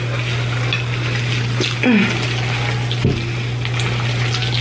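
Sticky, sauce-coated jajangmyeon noodles being stirred and tossed with chopsticks and a fork, making wet noises with a few light clicks of utensils on the bowls, over a steady low hum.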